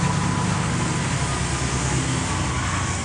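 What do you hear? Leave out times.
An engine running steadily: a low hum under an even hiss, with no change in pitch.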